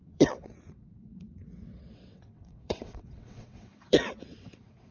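A man coughing three times: short, sharp coughs spaced a second or more apart, the first and last the loudest.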